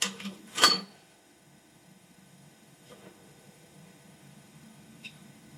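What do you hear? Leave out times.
Steel grip hub and loading pin clinking together as they are handled.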